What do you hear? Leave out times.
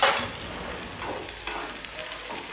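Chopped onion sizzling in hot oil in a nonstick kadhai, being sautéed toward browning while a spatula stirs and scrapes it around the pan.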